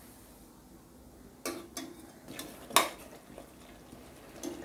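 Steel ladle knocking and scraping against a stainless steel pressure cooker while stirring thick chicken masala as its liquid is cooked down. There are a few sharp metallic clinks with a short ring, the loudest about three seconds in.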